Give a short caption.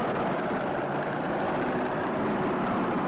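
Lever-steered all-terrain vehicle (vezdekhod) under way, heard from on board: its engine and running gear make a loud, steady roar throughout.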